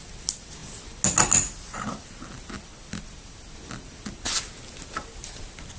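A steel angle-grinder flange nut set down on a steel open-end wrench: three quick metallic clinks about a second in, after a lighter click, then faint handling rubs.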